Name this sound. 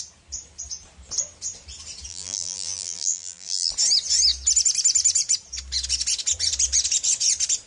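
sunbird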